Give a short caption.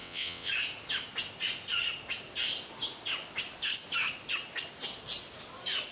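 Birds chirping.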